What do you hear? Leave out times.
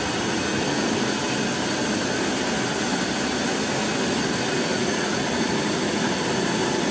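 Hot-water carpet extraction with a Rotovac 360 rotary wand.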